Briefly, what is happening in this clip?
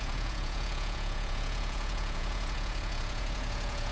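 A truck's Caterpillar diesel engine running steadily, heard from inside the cab of a Freightliner FL80 vacuum truck: an unchanging low rumble with a thin steady tone above it.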